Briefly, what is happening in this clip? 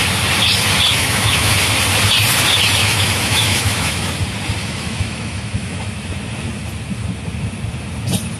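LHB passenger coach running at speed over a steel truss rail bridge: a loud rumble and rattle of wheels on the bridge, with short high squeaks.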